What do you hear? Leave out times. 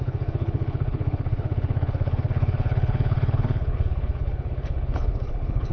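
Suzuki Gixxer 155 motorcycle's single-cylinder four-stroke engine running steadily through its exhaust while riding at low speed.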